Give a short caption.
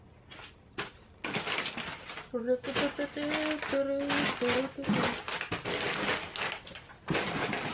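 Crinkled kraft paper packing fill rustling and crackling in bursts as a hand digs through a cardboard box.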